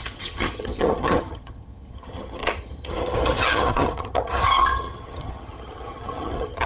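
Irregular knocks, clicks and scraping noises, with two longer scrapes about halfway through, over a steady low hum.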